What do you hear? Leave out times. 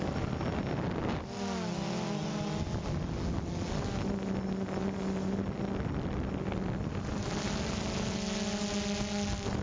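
Quadcopter drone's electric motors and propellers whining steadily, heard through the camera mounted on the drone, with wind noise on the microphone.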